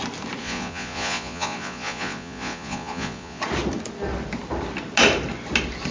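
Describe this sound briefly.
Electrical wires and hand tools being handled at an outlet box: scattered small clicks, taps and rustling.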